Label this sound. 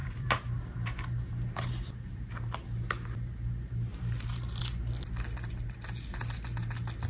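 coloring on paper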